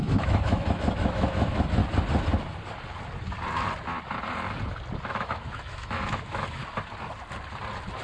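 A boat engine running with a low, evenly pulsing beat for about three seconds, then it drops away abruptly, leaving quieter wind noise.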